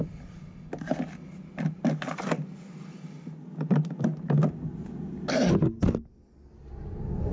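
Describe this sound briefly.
Hard plastic parts of a Thetford toilet cassette being handled and turned: a run of irregular clicks and knocks over a steady low hum.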